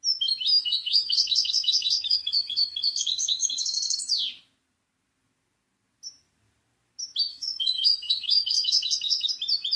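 European goldfinch singing: two long phrases of rapid twittering notes, each climbing in pitch and ending in a fast trill and a falling note, with a short single call between them.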